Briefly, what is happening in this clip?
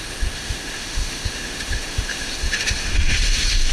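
Small waves slapping against a small boat's hull, with wind on the microphone.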